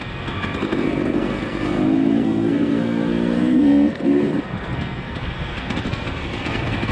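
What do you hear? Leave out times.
Dirt bike engine ridden along a bush trail, revving up and easing off again and again as the rider works the throttle through the gears; the pitch climbs in repeated rises, some long, with short drops between.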